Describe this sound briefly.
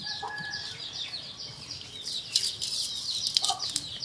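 Hands mixing salted small fish with roasted rice powder in a bowl: scattered rustling and scraping handling noises.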